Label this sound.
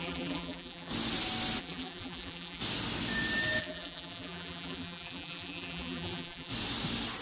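train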